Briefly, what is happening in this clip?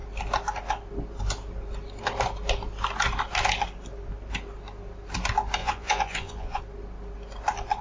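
Computer keyboard typing in short bursts of a few keystrokes, with pauses between. This is data being typed into a form.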